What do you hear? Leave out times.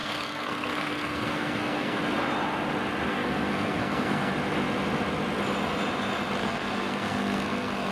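Log-profiling woodworking machine running steadily, its electric motor humming as rotary cutter heads mill a round log, giving a continuous machine noise with a few steady hum tones.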